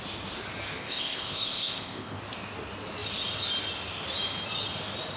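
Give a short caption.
Garden ambience: many birds chirping and calling over a steady low hum.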